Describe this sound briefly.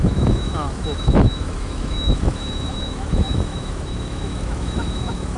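Steady engine and road rumble of a moving car heard from inside the cabin, with a thin, steady high-pitched whine.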